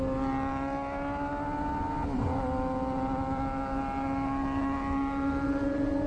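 Inline-four superbike engine pulling under acceleration, its pitch slowly climbing, with an upshift a little over two seconds in where the pitch drops and then starts rising again.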